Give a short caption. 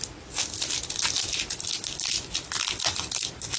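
Small plastic toy packaging crinkling and crackling as it is handled.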